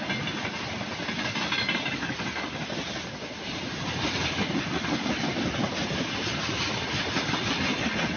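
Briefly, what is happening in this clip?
Wagons of a long broad-gauge freight train rolling past close by: a continuous loud rumble with the clatter of wheels over the rail joints.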